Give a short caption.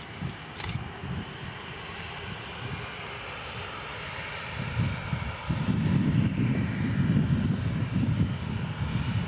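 Boeing 737-400's CFM56 jet engines running at taxi power: a steady whine and hiss over a low rumble.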